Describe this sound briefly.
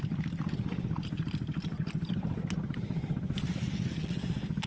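Small boat engine running steadily, with a fast, even pulse, and a few light knocks.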